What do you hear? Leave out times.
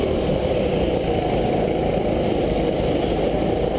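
Go-kart engine running at speed, heard from the driver's helmet, its pitch rising and falling over and over as the kart accelerates and slows through the laps.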